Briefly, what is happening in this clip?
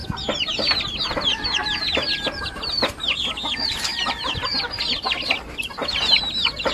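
A flock of young chickens peeping constantly, a dense stream of short, falling chirps.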